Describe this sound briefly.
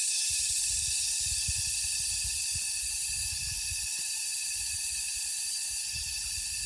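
Food sizzling and spitting in a frying pan over a campfire.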